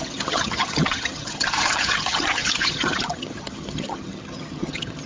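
A hooked wild brown trout thrashing and splashing at the river surface as it is grabbed by hand, a flurry of splashes with one sharp plop about a second in, settling to quieter water just after three seconds.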